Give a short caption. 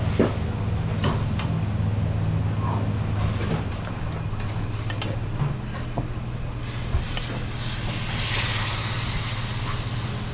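A metal ladle clinks and scrapes against a steel wok as champon broth is stirred and poured into a bowl, over a steady low kitchen hum.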